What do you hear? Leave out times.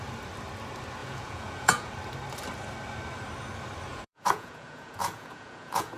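Kitchen tap running into a stainless steel pot in a sink in two short stretches, between quieter spells of apple-snail shells clicking as they are stirred and rubbed in water.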